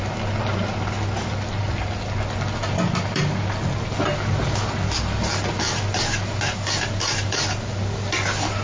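A metal spatula stirring semolina into a kadai of simmering water and grated potato: quiet at first, then a run of short scrapes and clicks against the pan from about two and a half seconds in, over a faint steady hum.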